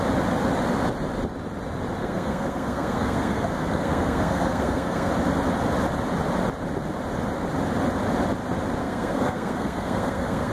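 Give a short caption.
Alugen 6K-I ST portable evaporative air cooler running, its fan blowing a steady rush of air out of the grille and onto the microphone, with small dips and surges in the flow.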